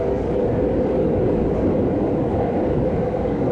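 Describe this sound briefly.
Rinkai Line 70-000 series electric train running at speed, heard from inside the car: a steady rumble of wheels on rails with a wavering motor hum and a few clicks from rail joints.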